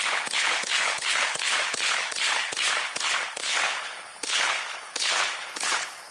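Rifle fired rapidly in a steady string of single shots, about two and a half a second, each a sharp crack with a short echoing tail.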